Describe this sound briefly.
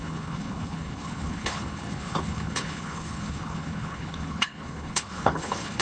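Veggie omelet and home fries sizzling in butter on a commercial flat-top griddle, over a steady low hum.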